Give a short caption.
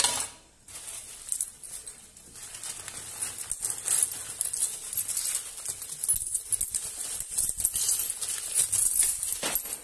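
Coins clinking and folded paper banknotes rustling as hands spread and sort the money spilled from a broken clay coin bank.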